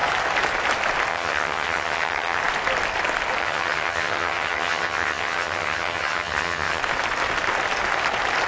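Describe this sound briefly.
Large audience applauding.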